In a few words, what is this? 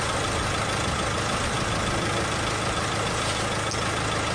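car engine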